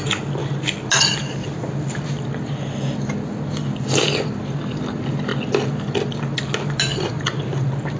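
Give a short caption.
A metal spoon clinking and scraping in a ceramic bowl of Samyang noodles, with slurps and chewing of noodles and petai beans in between. There are scattered sharp clinks.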